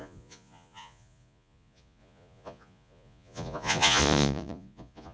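A door being shut: a thunk at the start and a few light knocks, then a louder scraping rush lasting about a second, about three and a half seconds in.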